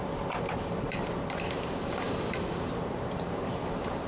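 A few faint, sharp clicks from working a computer's mouse and keys, the first the loudest, between about half a second and one and a half seconds in. A soft hiss follows for about half a second, over near-silent room tone.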